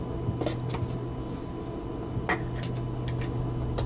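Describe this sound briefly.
Trading cards being handled at a table: scattered light clicks and taps, with a few sharper clicks, over a faint steady hum.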